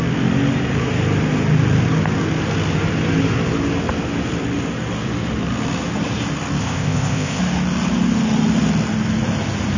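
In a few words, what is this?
car engine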